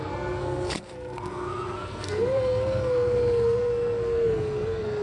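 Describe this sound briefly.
Spinning balloon ride in motion, heard from a gondola: wind rumbling over the phone microphone under a steady drone, with wavering tones that glide up and down over it.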